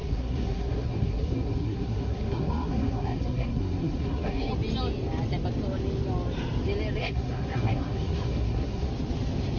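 Steady low rumble of a car's road and engine noise heard inside the cabin while driving on a wet highway, with faint voices talking underneath.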